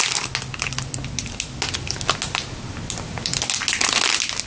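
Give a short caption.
Clear plastic packaging bag crinkling in irregular bursts of crackles as hands turn and squeeze a squishy bun toy sealed inside it.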